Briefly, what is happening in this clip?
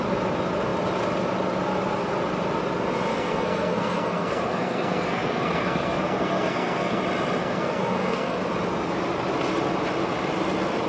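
Walk-behind concrete laser screed machine's engine running steadily as the machine levels wet concrete.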